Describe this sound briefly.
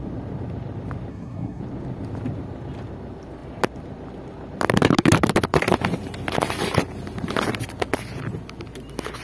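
Low, steady hum of a car's engine and road noise heard inside the cabin in slow traffic.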